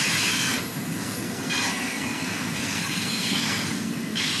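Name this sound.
freight train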